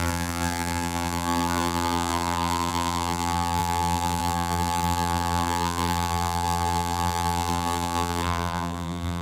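Paramotor engine running on a pilot's back, its pitch swelling and falling back twice, then dropping away near the end.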